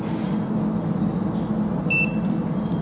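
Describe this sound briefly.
A steady low machine hum throughout.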